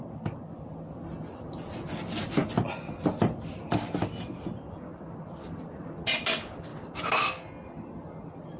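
Steel cleaver slicing through taro and knocking on a wooden chopping board: scattered short taps and knocks, then two louder knocks about six and seven seconds in.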